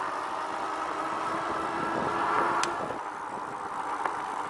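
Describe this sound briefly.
RadRover e-bike under way on pavement.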